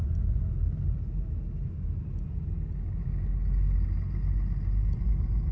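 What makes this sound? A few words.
car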